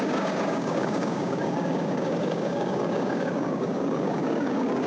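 Bolliger & Mabillard hyper coaster train running along its steel track at speed: a steady, even rumbling roar of wheels on rail.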